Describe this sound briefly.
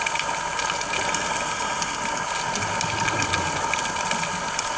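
Underwater ambience picked up by a diver's camera in its housing: a steady hum of several held tones over a hiss, with scattered sharp clicks throughout.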